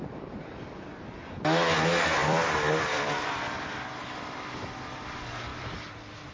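A snowmobile engine comes in suddenly and loud about one and a half seconds in, revving with a wavering pitch, then slowly fades while still running. Before it there is only a windy rush.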